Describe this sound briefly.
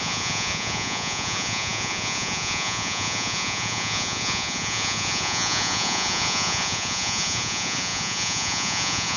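Stick-welding arc on a cast iron flange, run with a 2.6 mm cast-iron electrode: a steady frying hiss.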